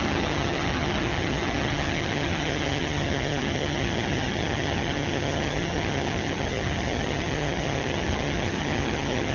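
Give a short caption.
Steady rushing of a whitewater mountain river in a rocky gorge, with a low rumble of wind.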